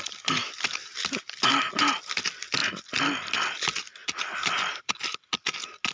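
Wooden stick digging and scraping into dry grass and stony soil: a quick, irregular run of crunching scrapes and sharp clicks, with a faint steady tone underneath.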